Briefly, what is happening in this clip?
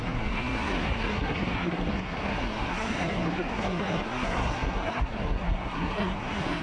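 Passing trains and jet aircraft: a steady loud noise with no pitch to it.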